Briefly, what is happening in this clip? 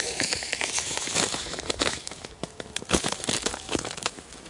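A plastic bag of citric acid crystals crinkling and rustling in uneven crackly bursts as it is handled and the crystals are tipped onto a pocket scale's tray.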